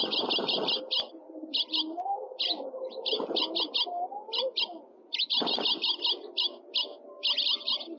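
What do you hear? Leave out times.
House finch young begging at the nest.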